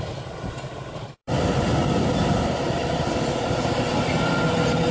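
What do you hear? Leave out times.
New Holland T7 tractor's diesel engine running steadily as it pulls a cultivator across a field.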